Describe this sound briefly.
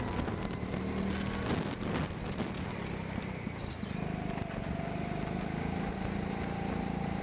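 Indoor hire go-kart running at speed, heard onboard with wind noise on the microphone; its pitch rises and falls through the corners and straights.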